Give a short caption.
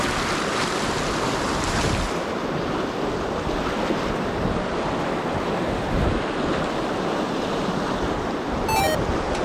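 Mountain river water rushing steadily over a shallow riffle, with wind buffeting the microphone at times.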